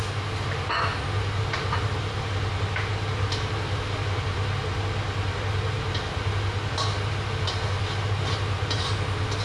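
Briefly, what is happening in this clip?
Metal spatula scraping and clinking against a wok as the food is tipped out onto a plate. A handful of sharp clinks are spread out.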